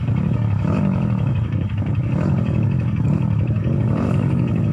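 Dirt bike engine running close by with a steady low firing pulse, its pitch rising and falling several times as the throttle is blipped and eased off.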